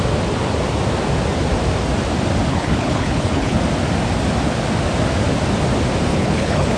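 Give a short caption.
River water rushing over rapids and falls: a steady, even rush.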